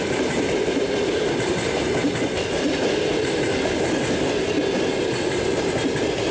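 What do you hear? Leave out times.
A long train of passenger coaches rolling past close by without stopping: a steady, loud rumble of steel wheels running on the rails.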